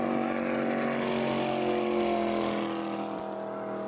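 Water-ski racing boat's engine running flat out as the boat speeds past, a loud, steady note whose pitch sags slightly and fades a little about three seconds in.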